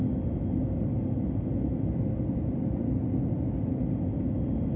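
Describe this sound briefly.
Airliner's turbofan engines and airflow heard from inside the cabin during the descent to land: a steady, dense low rumble with a faint thin tone running through it.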